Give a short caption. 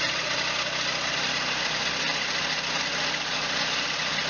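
Petrol engine of a Turbo swing-blade portable sawmill running steadily at constant speed.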